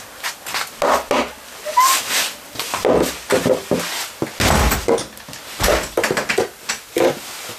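Snow shovel scraping and knocking on a concrete floor as snow is cleared from a doorway, with a string of sharp knocks and a few heavy thuds about four and a half and five and a half seconds in, one of them likely the door shutting.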